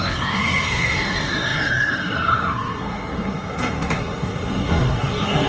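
Kintetsu 23000 series Ise-Shima Liner's Mitsubishi GTO VVVF inverter whining as the train runs. The tone slides steadily down in pitch for a couple of seconds. Two sharp clicks follow, then a new, lower tone comes in and rises slowly near the end.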